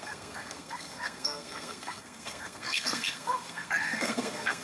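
Canada geese and ducks calling among a feeding flock: scattered short honks and quacks, with a few sharp clicks about three seconds in.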